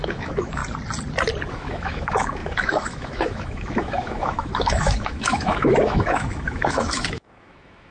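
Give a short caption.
Kayak paddle strokes: irregular splashes and drips as the blades dip and lift out of the water, over a steady wash of water along the hull.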